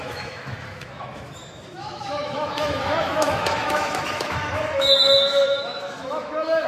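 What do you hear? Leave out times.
Voices of players and spectators echoing in a large gymnasium during a volleyball match, with the thuds of a volleyball being bounced and struck.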